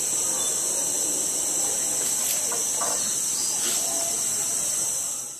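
Steady high-pitched drone of rainforest insects, with a few faint clicks beneath it; it fades out to silence near the end.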